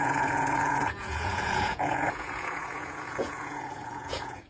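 Adult Rottweiler growling in a rough, drawn-out grumble, loudest for the first two seconds and weaker after.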